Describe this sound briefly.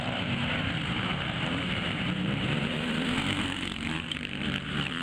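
Several off-road racing dirt bikes running on a dirt track, their engines revving up and down in a continuous overlapping drone.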